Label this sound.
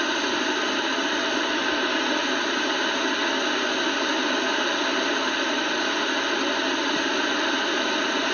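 TV static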